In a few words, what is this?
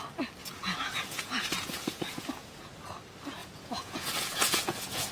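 dog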